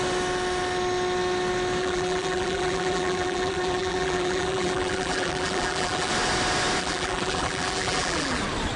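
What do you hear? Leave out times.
A Multiplex EasyStar II RC plane's electric motor and pusher propeller whine steadily under power.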